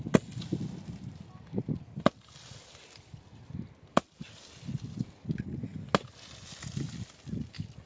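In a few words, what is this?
impacts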